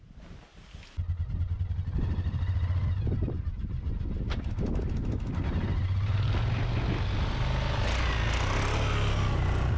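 An engine running steadily and loudly close by, starting abruptly about half a second in and cutting off suddenly near the end.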